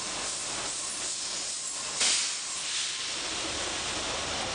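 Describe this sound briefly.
Loud, steady engine-room machinery noise.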